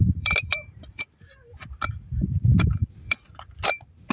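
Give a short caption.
Small hatchet hacking at dry, stony ground: many irregular sharp clinks of the steel blade striking rock, some ringing briefly, mixed with duller thuds as it bites into the soil.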